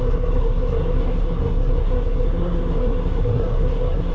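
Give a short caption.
Steady engine and road rumble heard from inside a moving road vehicle.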